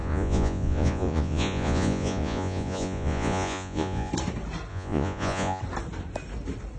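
Earthquake shaking in a room: a loud, continuous low rumble with many quick knocks and rattles of furniture and household objects being shaken about.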